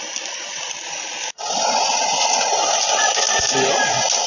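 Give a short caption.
Hand-held butane blowtorch hissing steadily as its flame singes the skin of a plucked chicken.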